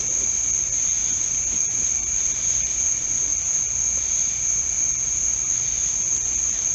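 Crickets singing in a steady, continuous high-pitched chorus, with a fainter, lower steady tone beneath it.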